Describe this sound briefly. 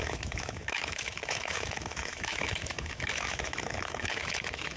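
Ice skate blades scraping and crackling on natural ice as the skater strides, with short sharp scrapes and cracks.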